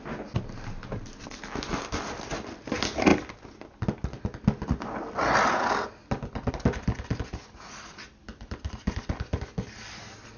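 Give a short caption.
Close-miked hands handling and opening a package and its contents: irregular rubbing, scraping and tapping.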